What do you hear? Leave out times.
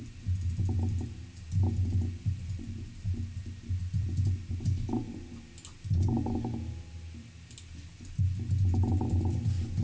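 Computer keyboard typing and clicking while code is edited.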